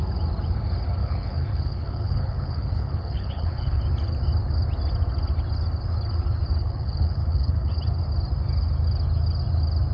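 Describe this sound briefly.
Insects trilling in a steady high-pitched chorus over a constant low rumble.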